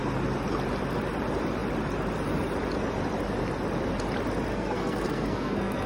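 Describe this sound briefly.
Steady rush of a wide, fast river flowing over a stony bed.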